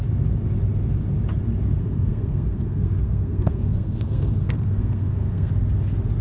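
Airbus A330-300 taxiing, heard from inside the cabin: a steady low rumble of idling engines and wheels rolling on the pavement, with a few faint clicks and rattles about midway.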